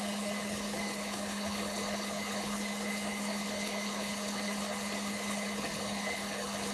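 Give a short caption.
Electric stand mixer running steadily, its wire balloon whisk beating butter into an egg yolk and sugar syrup mixture to make French buttercream (crème au beurre). The motor gives a constant hum with a strong low tone.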